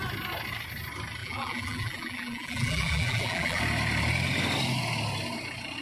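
Hydraulic crane's engine running and revving up about two and a half seconds in as it lifts a heavy truck cab, with a whine over the engine, then easing back near the end.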